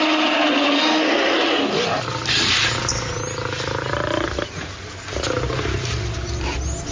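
Large wild animals calling: a loud, drawn-out roaring call for the first two seconds, then another falling call, with low rumbling growls toward the end.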